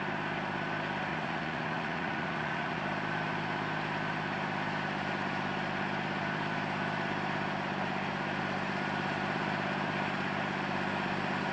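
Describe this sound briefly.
John Deere 8200 tractor's diesel engine running steadily while pulling a plough, with a steady whine above the engine hum; it grows slowly louder as the tractor comes closer.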